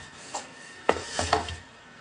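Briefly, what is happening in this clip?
Scattered knocks, clicks and scrapes as a knife and hands work on a metal pizza pan while scoring stromboli dough.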